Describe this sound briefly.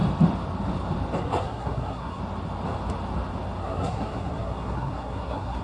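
Local train heard from inside the carriage while running: a steady low rumble and hum.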